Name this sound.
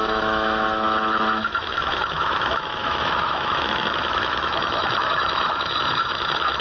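model boat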